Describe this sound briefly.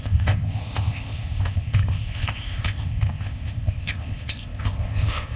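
Eating at close range: a spoon clicking and scraping in a plastic food tray, with chewing, over a steady low hum.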